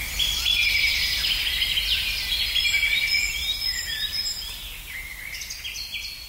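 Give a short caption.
Birdsong.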